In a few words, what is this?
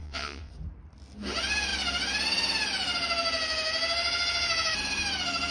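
rotary polisher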